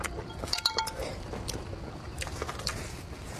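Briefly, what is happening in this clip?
Noodles being eaten with chopsticks from a metal bowl: soft chewing.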